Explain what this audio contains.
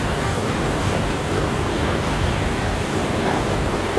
Rain on tin roof, dripping onto tin window sills
Pattering of rain on a metal roof, with water dripping onto the window sills. The windows are slightly open, so the noise isn't completely muted. Outside, rain falls onto concrete and asphalt
pattering, rain